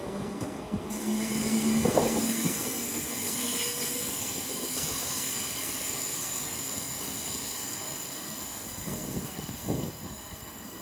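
A passenger train moving at the station, with a steady high-pitched squeal that sets in about a second in and slowly fades.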